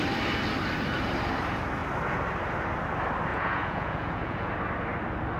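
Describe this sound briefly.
Double-stack intermodal freight train rolling past, steel wheels clicking and rumbling on the rail under a steady low drone.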